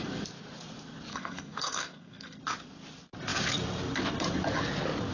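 Steel parts and a spanner clinking and tapping against a bolted steel chassis frame: a string of light metallic clicks, loudest about one and a half seconds in, with a short lull before the clicking picks up again.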